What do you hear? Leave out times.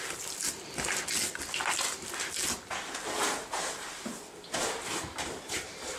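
Portuguese sweet bread (massa) dough being beaten and worked.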